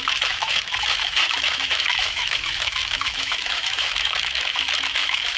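Ice cubes and liquid rattling inside a metal cocktail shaker shaken hard and without a break, a dense run of quick clicks: a cocktail being shaken to chill it and make it frothy.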